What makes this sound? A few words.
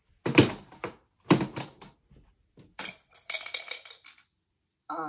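thumps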